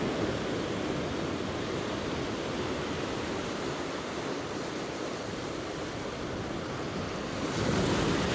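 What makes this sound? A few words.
ocean waves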